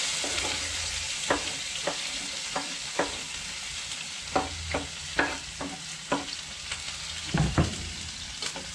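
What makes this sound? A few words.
frying onion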